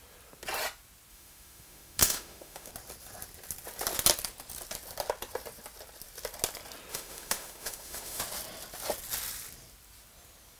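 Clear plastic shrink wrap being torn and peeled off a cardboard trading-card box, crinkling and crackling for several seconds, with a sharp snap about one and a half seconds in.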